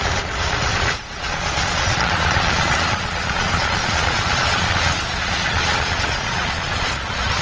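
Wind rushing over the microphone: a steady noise with a short lull about a second in.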